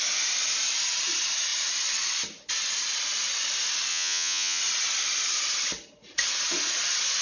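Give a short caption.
Gravity-feed spray gun hissing as it sprays activator over hydrographic film floating in the dip tank.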